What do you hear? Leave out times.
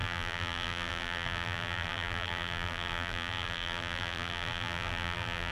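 Steady wind rushing over the microphone in flight, a low buffeting rumble under a hiss.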